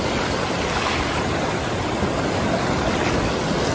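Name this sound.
ocean waves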